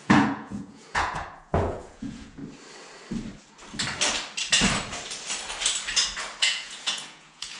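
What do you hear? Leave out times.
Drywall stilts being strapped on: irregular knocks and clicks from the stilt frames and strap buckles.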